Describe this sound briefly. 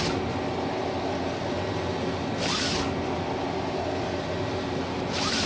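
Mimaki 3042 HG UV-LED flatbed printer printing.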